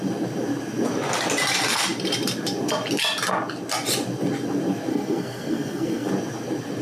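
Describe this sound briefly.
Glass mason jars and metal canning lids clinking and clattering as they are handled on a countertop, in several short bursts of clicks.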